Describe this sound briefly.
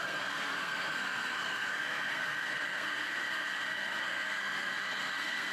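Hamilton Beach food processor running steadily, its blade grinding almond bits into almond butter.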